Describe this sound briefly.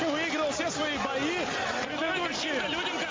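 A large arena crowd cheering and shouting after a knockout, with many voices overlapping in a continuous din and scattered sharp clicks.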